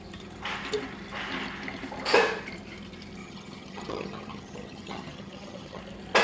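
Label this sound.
water pouring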